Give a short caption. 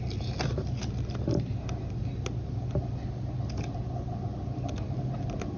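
Clear glitter slime being stretched and squeezed by hand: faint, scattered sticky clicks and pops over a low steady hum.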